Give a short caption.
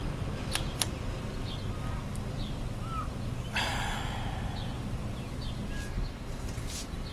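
Steady low outdoor rumble with faint bird chirps.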